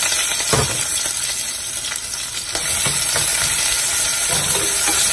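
Freshly added sliced onions sizzling in hot ghee and oil in the base of a pressure cooker, a steady hiss, while a wooden spatula stirs them and knocks against the pot a few times.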